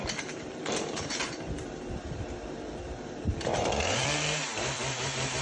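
Husqvarna 440 two-stroke chainsaw being pull-started: a few rasping pulls of the starter cord, then about three and a half seconds in the engine catches, its pitch rises and it runs steadily before cutting out near the end.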